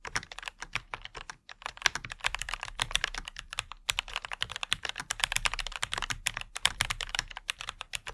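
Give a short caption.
Fast, continuous typing on the AZIO Retro Classic Prestige full-size mechanical keyboard. Its factory-lubed Gateron G Pro 3.0 Brown tactile switches are dampened by the stock foam and silicone. The keystrokes come in quick, dense runs with a few short pauses.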